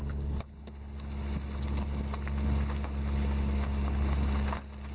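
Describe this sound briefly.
Hyundai car engine pulling the car along at low speed.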